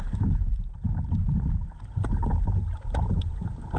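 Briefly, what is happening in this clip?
Muffled underwater sound of moving water picked up by a submerged camera.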